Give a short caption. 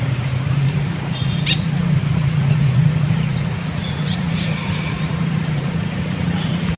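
Wind rumbling steadily on the microphone on an open ridge, with faint distant voices.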